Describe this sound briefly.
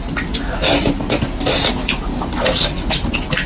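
Close-miked eating sounds of braised fish: wet sucking, smacking and chewing as meat is picked from the bones with chopsticks.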